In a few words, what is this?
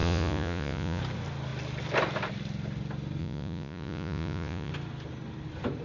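forklift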